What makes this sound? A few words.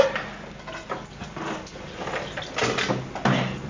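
pouring water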